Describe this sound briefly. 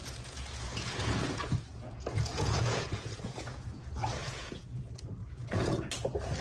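Irregular handling noises: rustling and scraping.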